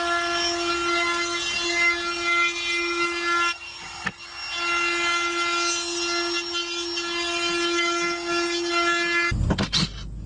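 DeWalt cordless compact router with a 1/8-inch round-over bit running at speed, a steady high whine as it rounds over the edges of plywood pieces. It dips briefly about three and a half seconds in, then carries on, and stops shortly before the end, followed by a few sharp knocks.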